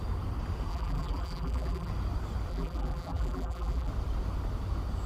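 Outdoor ambience at a pond: a steady high insect drone over a low, uneven rumble, with a few faint high chirps.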